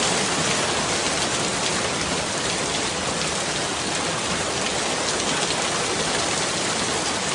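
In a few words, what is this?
rain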